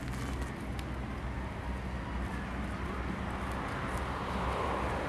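Outdoor ambience: a low steady hum under an even rushing noise that swells toward the end.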